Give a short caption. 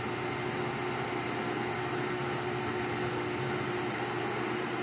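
Metal lathe running steadily, its chuck spinning a .50 BMG bullet while the cutting tool turns away the bullet's jacket.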